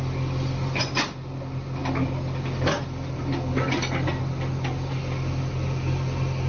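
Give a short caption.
JCB backhoe loader's diesel engine running steadily while its steel digging bucket scrapes through soil and rubble. Scattered clanks and knocks come from the bucket striking stones.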